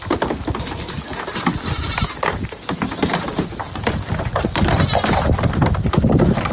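Young goat kids bleating several times in short calls, over the clatter and knocks of their hooves on plastic play equipment.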